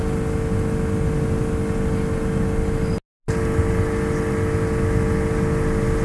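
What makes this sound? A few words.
motor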